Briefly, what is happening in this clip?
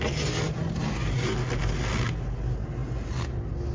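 Fingers scraping and scooping loose freezer frost off the freezer floor.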